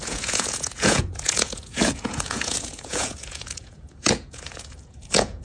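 Thick, foamy pink slime squished and pulled apart by hand, giving a run of sticky crackles and small pops as trapped air bursts. Two louder, sharper pops come about a second apart after the midpoint.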